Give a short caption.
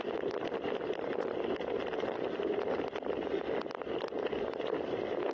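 Bicycle tyres rolling over a dirt trail: a steady gritty rumble with many small clicks and rattles from bumps.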